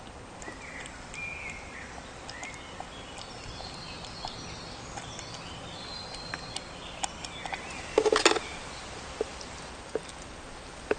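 Small birds chirping and twittering with short gliding calls, and a few light clicks. About eight seconds in, a brief loud clatter of handling, as the camp mess tin is taken up to serve.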